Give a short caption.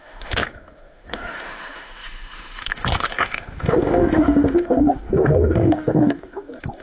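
Underwater sound heard through an action camera's housing: a steady crackle of sharp, irregular clicks.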